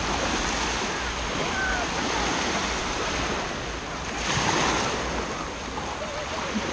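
Small Baltic Sea waves washing onto a sandy shore in a steady surf, which swells about halfway through and again at the end. A single short tap sounds about six and a half seconds in.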